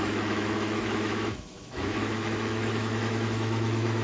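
Countertop blender motor running with a steady hum as it blends soaked dog kibble into puppy mush. It stops for a moment about one and a half seconds in, then starts again. The owner says the blender is acting funny.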